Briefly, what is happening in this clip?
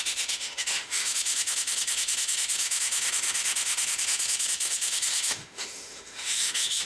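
Sandpaper sanding spalted taraire wood. It starts as short separate strokes.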